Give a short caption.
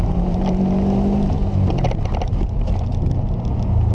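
Subaru WRX STI's turbocharged flat-four engine heard from inside the cabin, driven hard.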